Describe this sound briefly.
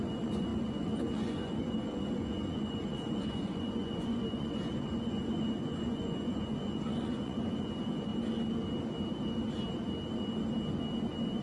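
Steady drone of test equipment and cooling fans.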